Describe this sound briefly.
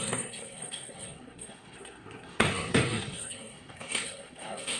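Boxing-gloved punches hitting a heavy punching bag: irregular thuds and slaps, thrown singly and in quick combinations.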